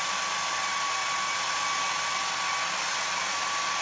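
Hair dryer running at full power: a steady rush of air with a thin, steady high whine from its motor, drawing about 11 amps.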